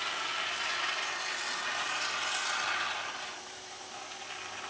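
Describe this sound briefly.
Aerosol can of flame-resistant expanding spray foam hissing as foam is pushed through its applicator into the gap around a window frame.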